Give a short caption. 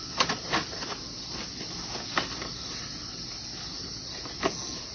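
Steady high-pitched chorus of insects such as crickets, with a few scattered sharp clicks and knocks.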